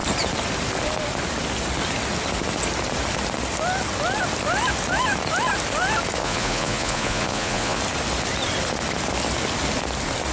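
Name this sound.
rain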